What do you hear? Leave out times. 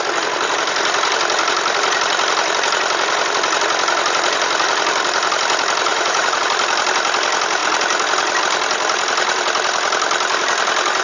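Small single-cylinder diesel engine of a portable drum concrete mixer running steadily.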